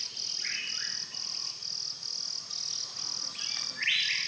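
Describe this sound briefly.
Forest ambience.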